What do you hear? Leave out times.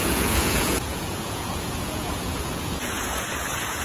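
Stream water rushing in a steady noise as it spills over a small concrete weir and flows through a corrugated steel culvert.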